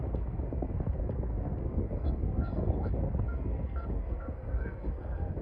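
Water birds calling in a string of short, repeated calls, about two a second, starting about one and a half seconds in, over a steady rumble of wind on the microphone.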